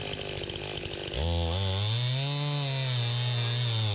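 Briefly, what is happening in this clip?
Gas chainsaw cutting down through a log that is bridged off the ground, to take the tension off it. The engine pitch wavers as the chain bites under load.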